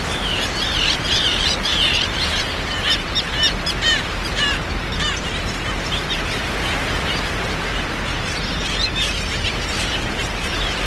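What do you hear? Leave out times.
Small birds chirping and twittering over a steady background hiss.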